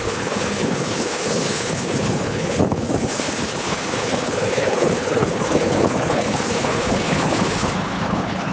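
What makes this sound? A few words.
wind and water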